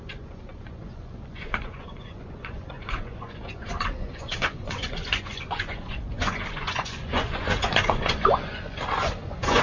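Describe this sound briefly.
Handling and movement noises in a pop-up ice shelter.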